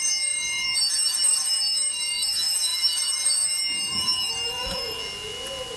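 Altar bells rung at the elevation of the chalice after the consecration at Mass. Several high tones ring together and slowly fade away.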